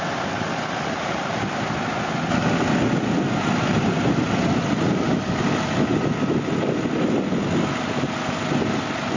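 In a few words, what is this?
tractor engine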